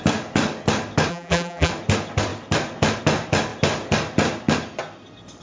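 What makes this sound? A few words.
meat pounder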